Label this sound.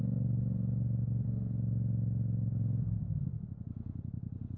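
motorcycle engine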